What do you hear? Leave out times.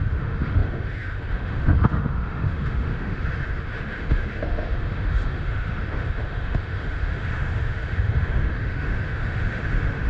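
Strong wind buffeting the action-camera microphone in a steady low rumble.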